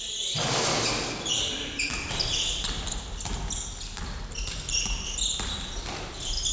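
Basketball game sounds in an echoing gymnasium: a ball bouncing on the wooden floor and sneakers squeaking in short high chirps as players run. A rush of noise lasting about a second comes just after the start.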